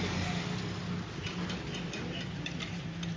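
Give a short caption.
Street ambience.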